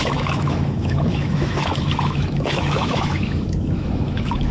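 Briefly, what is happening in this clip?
Water splashing and dripping beside a kayak hull as a striped bass is gripped by the lip and worked at the surface.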